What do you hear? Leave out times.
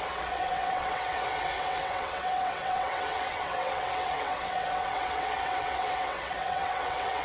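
Handheld hair dryer running steadily at close range, blowing air onto a freshly applied layer of wig glue along the hairline to set it. A constant rushing of air with a steady motor whine that does not change pitch.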